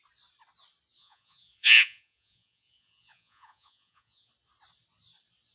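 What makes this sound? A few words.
bird call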